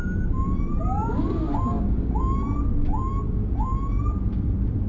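Emergency sirens from the police-escort and ambulance convoy giving short rising whoops, roughly two a second, each sweeping up and levelling off. They are heard from inside the ambulance cabin over a steady low rumble of engine and road noise.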